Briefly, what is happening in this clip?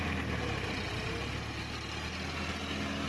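Sonalika DI-50 RX tractor's diesel engine running steadily under load while it pulls a rear tillage implement through a flooded paddy field.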